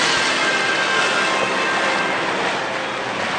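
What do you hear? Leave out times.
Water rushing and splashing along the hull of a sailboat under way, a steady wash of noise with wind on the microphone.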